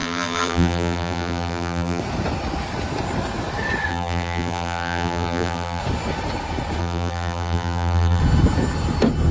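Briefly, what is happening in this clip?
An engine running steadily, heard as several clips joined by abrupt cuts.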